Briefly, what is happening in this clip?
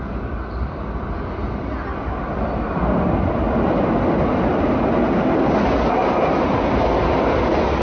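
A Keio Line electric train pulls into an underground subway platform.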